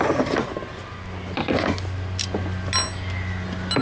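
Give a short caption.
A plastic mudguard being pressed into place against the wheel arch while screws and a screwdriver are handled, giving scattered small clicks and knocks.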